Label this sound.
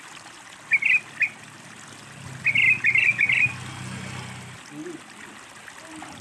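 bulbul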